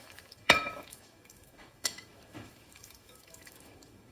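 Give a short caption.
Raw chicken pieces being handled and laid into a glass bowl of cut potatoes: soft wet squishes and scattered small clicks.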